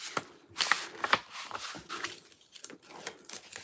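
Cardboard mailer and a plastic-wrapped item being handled: rustling, crinkling and scraping as the item slides into the mailer and the flap is pressed down, with a few short crisp clicks.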